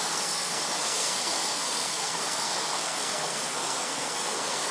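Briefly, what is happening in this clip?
A steady, unbroken hiss of steam blowing from a live-steam miniature locomotive.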